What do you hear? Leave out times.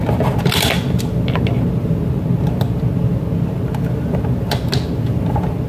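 A few small plastic clicks and taps from handling an LED under-cabinet light bar and its cable against the underside of a wooden cabinet.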